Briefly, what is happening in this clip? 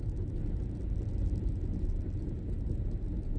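Steady low rumble of a car driving at highway speed, its tyre and engine noise heard from inside the cabin.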